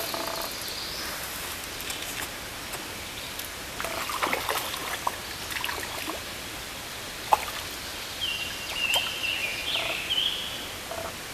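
Stream water running in a steady hush, with birds calling: a chirping call from about eight and a half to ten and a half seconds in, short lower calls near the start and end, and a few faint clicks around four to five seconds in.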